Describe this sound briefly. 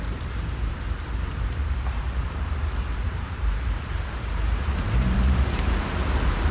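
Outdoor ambience of a wet, snowy street: a steady rain-like hiss with a low rumble underneath.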